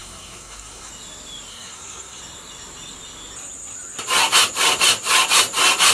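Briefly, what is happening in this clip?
A wooden blank (Boobu wood) clamped upright in a vise is cut with a hand saw.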